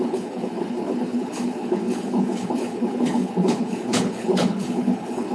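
Fetal heart Doppler sound from a Philips fetal monitor's speaker: the baby's heartbeat as a fast, pulsing whoosh at about 136 to 140 beats a minute. Two sharp clicks come a little after halfway.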